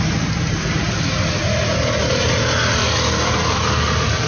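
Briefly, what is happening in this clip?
Steady motor-vehicle engine and traffic noise.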